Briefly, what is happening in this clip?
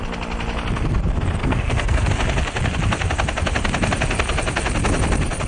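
UH-1 utility helicopter: rotor chop over the turbine engine as it hovers low and sets down.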